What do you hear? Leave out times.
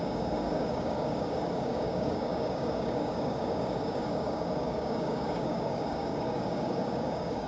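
Gas burner of a small melting furnace running flat out, a steady, even rushing noise that does not change.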